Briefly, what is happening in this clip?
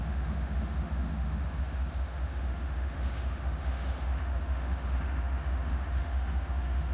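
Union Pacific diesel locomotives approaching slowly at the head of a freight train, a steady low engine rumble that grows slightly louder as they near.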